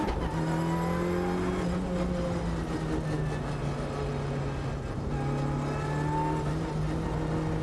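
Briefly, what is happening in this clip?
Mitsubishi Lancer Evo race car's turbocharged four-cylinder engine heard from inside the cabin under hard acceleration.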